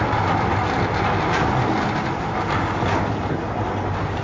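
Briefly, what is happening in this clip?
Large wooden sliding doors of an engine shed being pushed open, rumbling and scraping on their rollers, with a few light knocks as they move.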